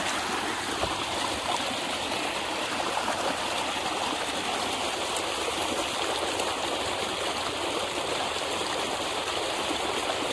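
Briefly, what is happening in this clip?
Water gushing out of a corrugated plastic drain pipe in a steady rush: the drain running freely again after a beaver clog was cleared from it.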